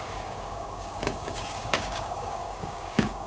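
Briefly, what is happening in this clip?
Handling noises as felt sound-absorbing pads from an air-conditioner compressor are moved and laid on a wooden floor: a scattering of soft taps and light rustles.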